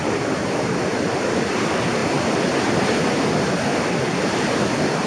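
Ocean surf breaking and washing onto a sandy beach, a steady rush of waves.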